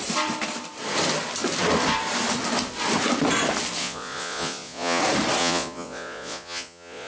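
Rotted wood from an old dog sled's box being torn and scraped off its frame: irregular scraping and cracking of wood.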